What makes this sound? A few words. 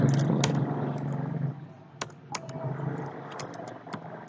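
keyboard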